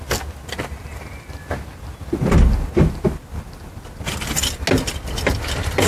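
A string of knocks and clicks from a car door and its interior as someone gets in, the loudest a door thud about two and a half seconds in, with keys jangling a little after four seconds.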